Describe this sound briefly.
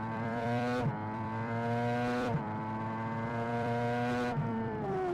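Honda CBR600RR's inline-four engine heard from the rider's seat at racing speed, its note falling and rising through the corners. It has several sharp breaks in the note where the gears change.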